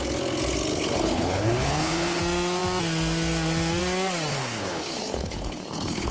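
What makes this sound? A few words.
chainsaw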